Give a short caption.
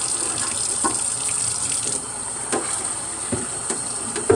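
A few soft clicks and knocks.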